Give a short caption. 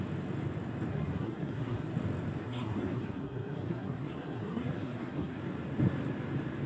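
Steady engine and road noise of a moving bus, heard from inside through its open side.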